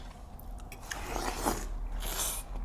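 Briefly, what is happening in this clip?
Close-miked eating of fresh watermelon slices: biting into the flesh and chewing, in a few separate bursts.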